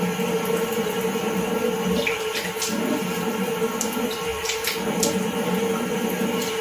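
Bathroom tap running steadily into a sink, with a steady hum under the flow and a few short splashes as water is cupped up to wet the nose and face.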